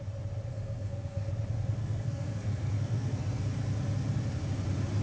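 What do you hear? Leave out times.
Harley-Davidson Dyna Switchback's V-twin engine being started through its muffler.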